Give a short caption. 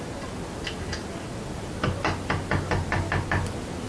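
Hammer tapping the small timing sprocket onto the crankshaft nose of a Skoda 105 engine block.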